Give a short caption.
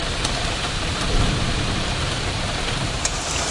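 Heavy rain falling steadily, an even hiss with scattered drop ticks.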